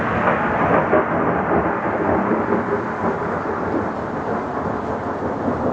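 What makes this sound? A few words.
thunder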